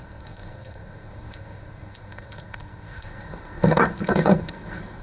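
Small hand tools handled on a workbench: a few light clicks of a pointed tool working a plastic SATA connector, then about three and a half seconds in two quick clatters as needle-nose pliers are picked up from another pair.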